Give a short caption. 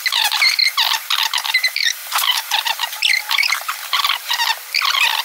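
Two people's voices sped up into high, rapid, unintelligible chatter with the low end cut away.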